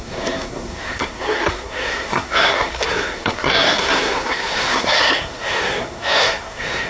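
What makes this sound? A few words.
breathing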